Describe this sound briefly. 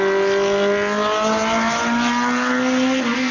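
Historic racing sports cars driving past at speed on a wet track, one after another. Their engine notes rise and drop as they change gear, over the hiss of tyres throwing up spray.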